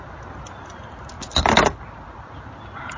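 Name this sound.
metal parts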